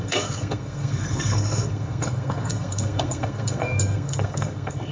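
Thick milk-and-rice payesh simmering on a low flame in a steel pot, faint bubbles popping at its surface in small irregular clicks, over a steady low hum.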